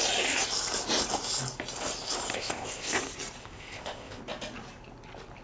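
Noodles slurped in a loud mouthful, then chewing with clicks of utensils on dishes, the sharpest about three seconds in.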